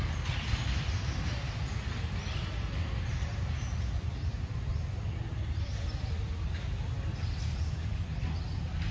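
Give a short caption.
Outdoor background noise: a steady low rumble with a fainter hiss above it.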